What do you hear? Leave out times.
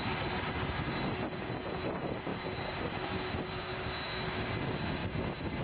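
Boeing 747 jet engines running as the airliner taxis.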